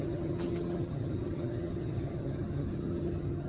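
Ferry boat's engines running steadily under way: a low, even drone with a constant hum on top.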